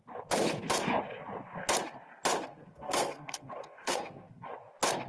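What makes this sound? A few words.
gunshot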